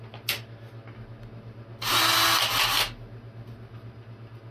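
Cordless drill fitted with a paint-mixing paddle runs in one short burst of about a second, with a steady motor tone under the whir. A single click comes about half a second in.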